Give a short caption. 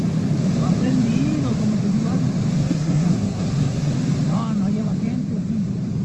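A loud steady rush of water noise, the roar of floodwater around a car swept along at night, with voices heard over it.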